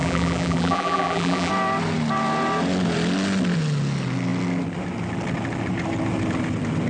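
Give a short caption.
Porsche 356's air-cooled flat-four engine running hard, its pitch rising and falling through gear changes.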